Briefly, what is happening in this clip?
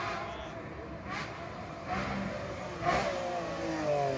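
Rally car engines at full throttle, one car after another. The revs climb and drop sharply through gear changes and lifts for hairpin bends.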